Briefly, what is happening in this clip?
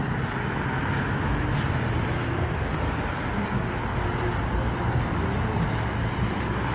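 Road traffic passing on a city street.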